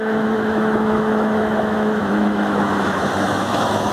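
A motor vehicle engine running with a steady hum over a broad rushing noise. The hum drops slightly in pitch about halfway through.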